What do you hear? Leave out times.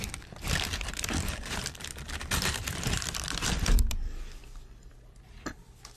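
Garlic naan being torn apart by hand close to the microphone.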